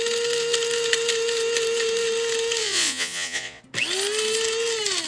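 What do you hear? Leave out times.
Electric blade coffee grinder grinding dried porcini mushrooms into powder.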